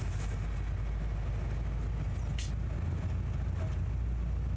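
Truck engine idling: a steady low rumble heard inside the cab. There is a short hiss about halfway through.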